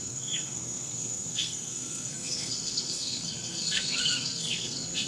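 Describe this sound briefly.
Tropical rainforest ambience: a steady high-pitched insect drone, with many short bird chirps and calls scattered throughout over a low steady rumble.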